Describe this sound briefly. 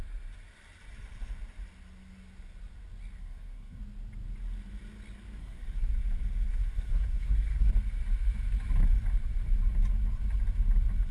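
Boat trailer being towed across the sand by a car, heard from on board the boat.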